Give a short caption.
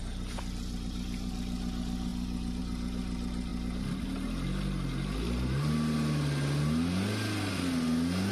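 Chevrolet Spark petrol engine idling.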